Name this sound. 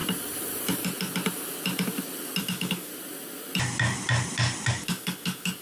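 hammer on chisel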